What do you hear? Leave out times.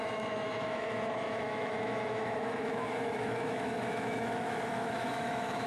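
Several J-class hydroplane outboard engines running at racing speed, a steady high-pitched buzz of overlapping engine notes whose pitches drift slightly as the boats run the course.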